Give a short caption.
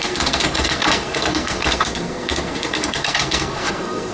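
Typing on a computer keyboard in quick runs of keystrokes.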